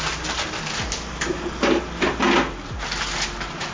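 Rice-cake packaging rustling and light knocks of the cakes being handled and laid down on a counter tray, with many short clicks and crackles.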